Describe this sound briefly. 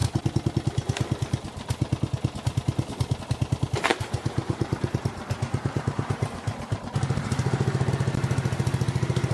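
Ride-on lawn mower's engine running steadily close by as its tyre rolls over a computer keyboard, with sharp cracks and snaps now and then as the keyboard's plastic breaks.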